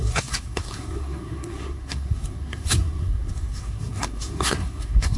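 A stack of Topps Match Attax trading cards flipped through by hand: irregular crisp card snaps and slides as cards are pulled from the front of the pile and slipped to the back.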